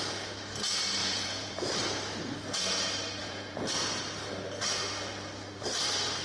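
Loaded barbell worked through fast deadlift reps, a short knock about once a second as the bar comes down, each echoing in a large gym hall.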